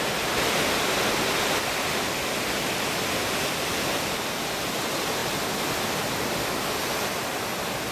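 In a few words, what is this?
ocean waves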